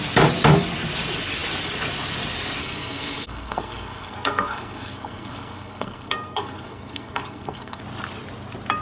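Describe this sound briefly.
Pot of chicken, olives and onions in broth sizzling on the stove; the steady sizzle starts and cuts off abruptly.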